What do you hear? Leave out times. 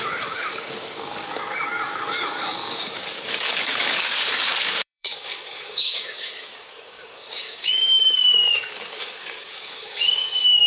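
A steady, high, pulsing trill of insects.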